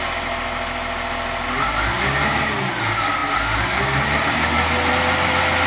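Caterpillar 950H wheel loader's C7 diesel engine running unsteadily, its revs surging up and down on their own with a vibrating sound. This is the hunting, unstable acceleration that the owner traces to a faulty sensor.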